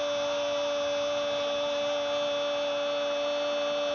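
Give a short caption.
Spanish-language TV commentator's goal call, one long 'goooool' held on a single high, unwavering note over the stadium crowd's din.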